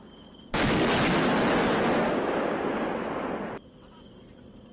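Tank main guns firing: two heavy blasts about a third of a second apart, a little over half a second in, followed by a loud rolling rumble that cuts off suddenly about three seconds later.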